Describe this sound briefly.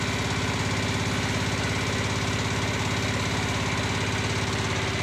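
Single-cylinder diesel engine running steadily under throttle, driving a 3-ton winch through a belt and gearbox as its drum winds in steel wire rope.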